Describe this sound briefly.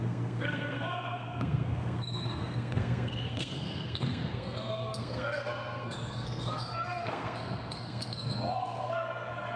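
Basketball being dribbled on a hardwood gym floor during live play, with players and onlookers calling out in a reverberant gym over a steady low hum.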